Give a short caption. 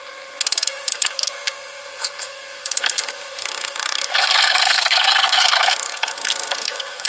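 A carving chisel cutting into a wooden sofa arm: scattered short sharp knocks.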